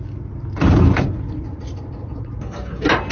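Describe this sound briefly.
Doors and window latches of a 1973 Dodge Sportsman Royal van being worked by hand: a long, irregular series of metal latch clicks, handle clanks and door thuds over a steady low rumble.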